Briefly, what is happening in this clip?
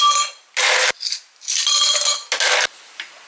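Ice cubes tipped from a plastic scoop into a tall glass, clattering and clinking against the glass in several loud bursts with a bright ring, after a couple of softer knocks.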